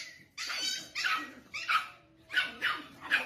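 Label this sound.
dog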